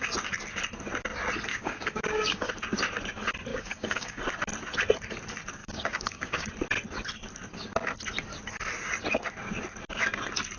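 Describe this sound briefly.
Close-up eating sounds: wet chewing and lip smacking, and fingers squishing and mixing rice with curry on a plate. Many small soft clicks and crackles throughout.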